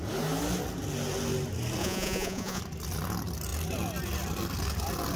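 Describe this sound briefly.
Supercharged nitromethane-burning nostalgia funny car engines running loud near the starting line.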